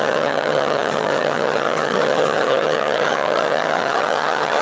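A large audience laughing together, many voices blended into a steady wash of laughter that swells slightly.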